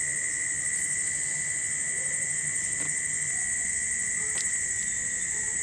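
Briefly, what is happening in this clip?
Night insects trilling in a steady, unbroken chorus at two high pitches, over a low background hum.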